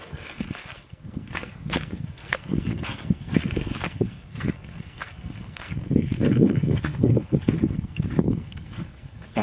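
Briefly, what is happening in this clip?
Footsteps on loose volcanic sand and gravel, an irregular run of steps.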